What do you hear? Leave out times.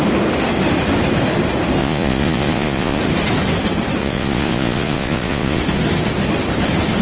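Freight train of loaded flatcars rolling past, a steady noise of steel wheels on the rails with occasional clicks.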